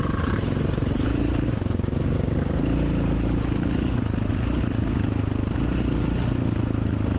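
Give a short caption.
Dirt bike engine running steadily while being ridden.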